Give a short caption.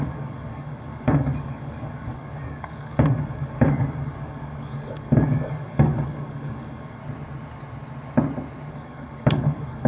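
Aerial firework shells bursting.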